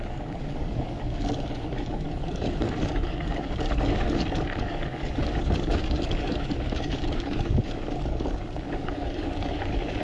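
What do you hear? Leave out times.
Mountain bike rolling fast downhill on a loose dirt track: steady tyre rumble and gravel crunch with scattered rattling clicks from the bike, and wind buffeting the microphone.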